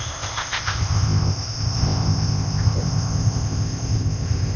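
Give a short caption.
Steady high shrilling of insects, such as crickets or cicadas.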